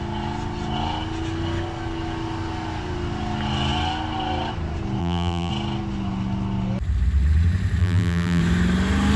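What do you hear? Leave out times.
Off-road vehicle engines revving under load while crawling up steep slickrock. The pitch rises and falls with the throttle.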